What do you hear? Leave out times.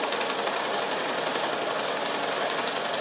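Bernina sewing machine running steadily at speed while free-motion quilting, a fast, even run of needle strokes.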